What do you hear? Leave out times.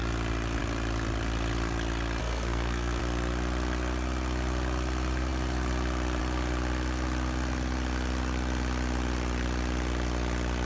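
Ford farm tractor's diesel engine running steadily at an even pitch while hauling an overloaded trailer of green fodder, heavy enough to lift the tractor's front wheels.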